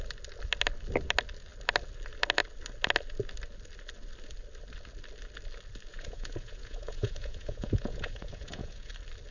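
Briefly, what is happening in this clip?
Underwater crackle of snapping shrimp on a coral reef.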